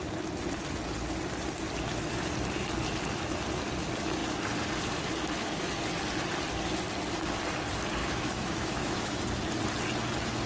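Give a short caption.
Marinated chicken pieces bubbling and sizzling in oil and their own juices in a pan: a steady crackle with occasional small pops.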